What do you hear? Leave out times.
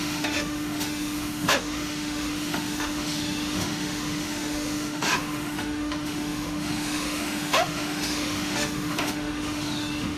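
Automatic melamine tableware edge-grinding machine running.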